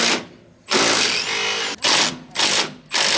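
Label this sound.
power tool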